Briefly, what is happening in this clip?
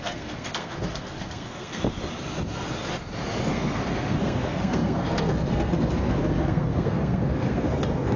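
Chicago 'L' rapid-transit train pulling out along elevated track, its wheels clicking over rail joints.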